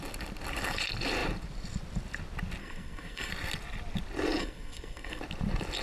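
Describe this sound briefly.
Muffled river water noise picked up by a GoPro inside its waterproof housing underwater.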